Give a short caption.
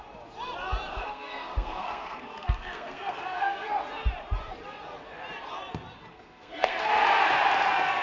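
Football match sound: shouts and scattered dull thumps of the ball being kicked.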